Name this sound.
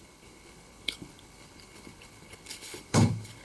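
clicks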